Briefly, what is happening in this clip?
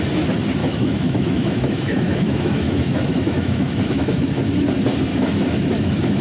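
Passenger train carriage running steadily along the track, heard from on board: a continuous loud rumble of wheels on the rails with a clickety-clack.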